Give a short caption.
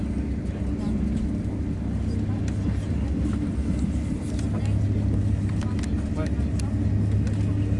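Steady rumble and rolling noise of a Thalys TGV high-speed train heard inside the passenger cabin while running at speed, with scattered light clicks.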